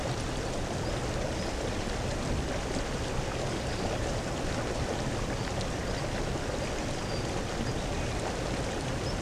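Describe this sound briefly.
Steady rushing noise like running water, with faint brief high chirps now and then.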